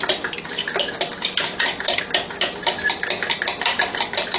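A spoon stirring briskly in a glass measuring cup, clinking against the glass several times a second as protein shake powder is mixed into water.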